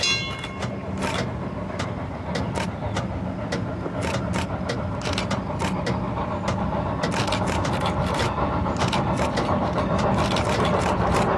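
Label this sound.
crossing bell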